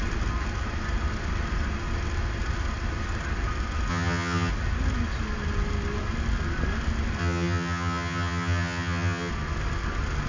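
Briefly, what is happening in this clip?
Steady engine and road rumble heard from inside the cabin of a van being driven.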